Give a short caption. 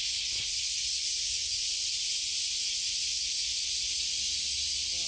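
Steady, high-pitched shrill of a summer cicada chorus, with a low rumble underneath.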